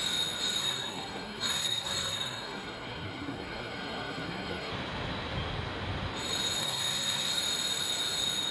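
Altar bells rung at the elevation of the chalice during the consecration: a bright metallic jangle of high ringing tones, in three bursts, with the longest starting a little past the middle.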